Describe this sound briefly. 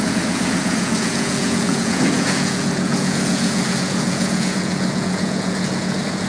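Crab fishing boat's diesel engine running steadily at slow speed, with water washing along the hull.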